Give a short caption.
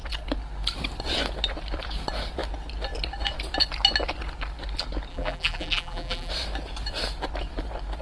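A person chewing and eating, with many short clicks of wooden chopsticks against a bowl.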